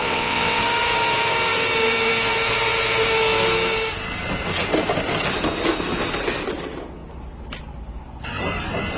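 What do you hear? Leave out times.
DeWalt power drill.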